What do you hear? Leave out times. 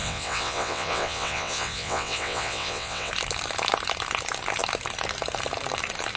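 Small tiered pot fountain: water pouring steadily from a tilted jug into a pot and trickling from the pot's lip into the basin below, a continuous splashing and dripping.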